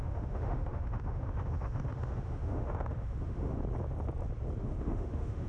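Strong wind buffeting the microphone: a steady, heavy low rumble.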